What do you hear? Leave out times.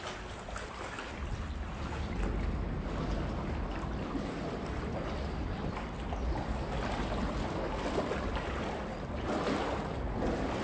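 Shallow river water splashing and lapping close to the microphone as it moves downstream.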